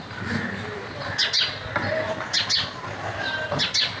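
A small bird chirping: three pairs of short, high chirps, a little over a second apart.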